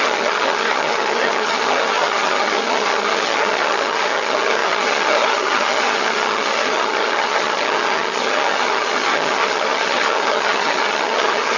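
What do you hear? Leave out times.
Loose 46-grit silicon carbide grinding between a rotating glass meniscus blank and a stationary metal ring trepanning tool, weighted from above: a steady gritty grinding that runs on without a break.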